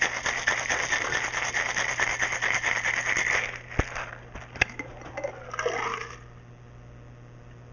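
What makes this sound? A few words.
cocktail shaker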